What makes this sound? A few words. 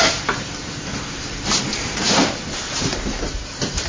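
handling noise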